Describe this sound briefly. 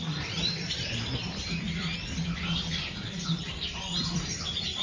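A flock of caged Siberian goldfinches (Carduelis carduelis major) twittering and chirping, many birds calling and singing over one another.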